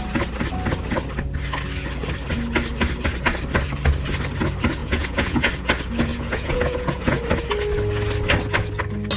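Wire whisk beating sponge-cake batter by hand in a mixing bowl: a quick, uneven run of clicks and scrapes as the wires strike and rub the bowl's sides.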